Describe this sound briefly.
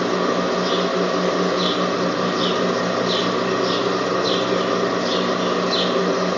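Industrial sewing machine's motor running idle with a steady electric hum, not stitching.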